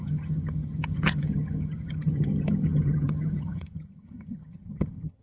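Muffled underwater sound of water moving against a submerged camera: a low rumble with scattered sharp clicks, dropping away about three and a half seconds in, with one more click near the end.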